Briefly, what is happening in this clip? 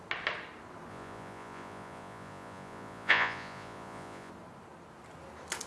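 Kitchen prep sounds: scattered single knocks and clinks of a knife, cutting board and glass bowls.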